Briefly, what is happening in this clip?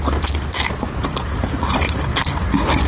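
A person slurping instant noodles off a fork and chewing.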